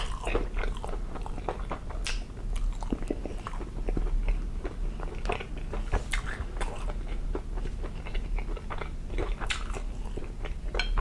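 A person chewing a mouthful of food: soft, irregular clicks and crunches.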